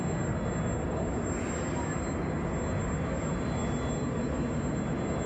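Jet engines of a twin-engine military transport aircraft running at high power as it climbs and banks away overhead: a loud, steady jet noise.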